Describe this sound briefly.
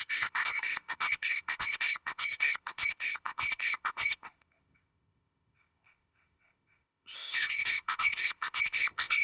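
Grey francolin calling.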